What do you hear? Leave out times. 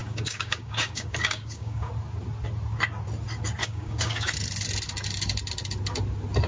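Glass marbles clattering and clicking against each other and against the toy truck's plastic bed and wooden track pieces, with several louder rattling surges, over a steady low hum.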